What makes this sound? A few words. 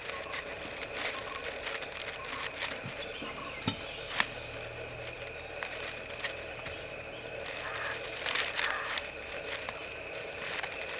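insects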